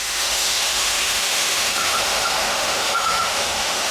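Wet ground spice paste (onion, ginger, green chilli and tomato) dropped into hot oil in a kadai, bursting into a loud, steady sizzle all at once as it starts to fry.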